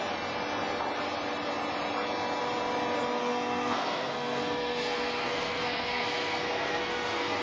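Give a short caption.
Horizontal baler's hydraulic power unit running with a steady mechanical noise and hum.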